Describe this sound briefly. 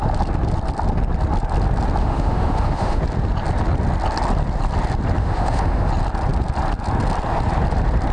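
Wind buffeting the microphone of a camera mounted on a moving road bicycle, with road and passing-traffic noise beneath. It is loud and steady throughout.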